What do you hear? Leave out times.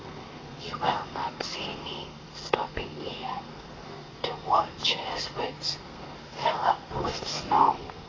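Whispered reading of a poem: breathy, unvoiced speech in short phrases with brief pauses, over a faint steady low hum.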